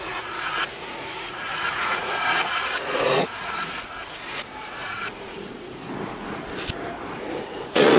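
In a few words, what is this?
speech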